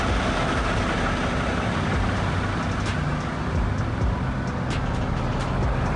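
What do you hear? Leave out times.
Steady diesel truck engine running with the noise of passing truck traffic, a constant low hum under a faint steady high whine.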